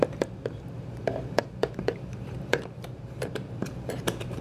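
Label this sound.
spoon stirring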